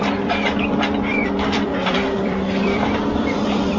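Ponsse Elephant forwarder's diesel engine running at a steady, even pitch while the machine works its crane.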